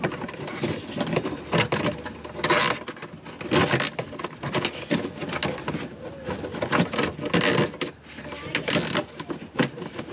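Hands working a corrugated plastic diesel-heater hose against a vehicle's underbody: a run of scrapes, clicks and rustles, with three short rasping zips, a cable tie being pulled tight to hold the hose.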